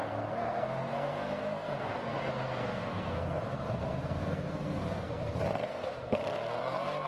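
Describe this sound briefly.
Car engine revving hard, its pitch climbing and dropping again and again.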